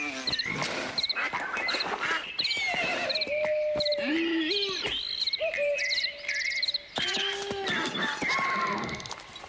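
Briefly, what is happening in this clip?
A chorus of animal calls: rapid strings of high chirps like birdsong over lower, short calls that rise and fall in pitch, many overlapping.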